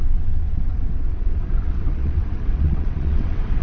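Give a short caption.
Low, steady rumble of a running Toyota Voxy minivan heard from inside the cabin with the air conditioning switched on. No clunk of the A/C compressor clutch cutting in stands out, a quiet engagement the owners put down to the Power Aircon additive just added.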